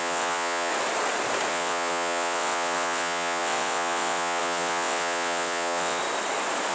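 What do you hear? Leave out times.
Several air-braked rowing ergometers worked at race pace together, their fan flywheels blending into a steady, even whooshing noise.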